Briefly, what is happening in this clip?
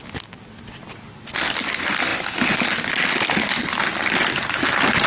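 White plastic mailer bag crinkling and rustling as hands handle it, in bursts with short pauses.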